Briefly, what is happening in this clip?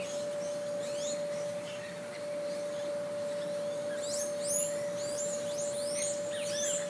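Birds calling in a tree.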